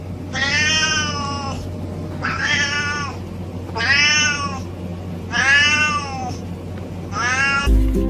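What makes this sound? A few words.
cat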